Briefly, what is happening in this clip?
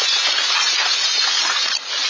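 Hail falling with rain, a steady, dense patter of countless sharp ticks as individual hailstones strike the ground and the things around it.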